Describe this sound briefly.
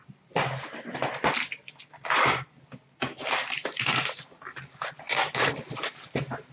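Cardboard card box being handled and opened, and foil wrappers of O-Pee-Chee Platinum hockey card packs being torn and crinkled by hand.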